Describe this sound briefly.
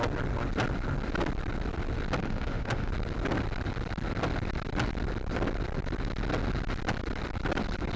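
Loud, distorted driving noise from inside a car, picked up by a dash cam's microphone: a steady rumble of the car and its tyres on wet road, with many small clicks.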